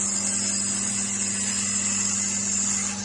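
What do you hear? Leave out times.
Mountain goat horn being ground against a spinning abrasive wheel: a loud steady hiss over the motor's constant hum, broken by several brief lifts.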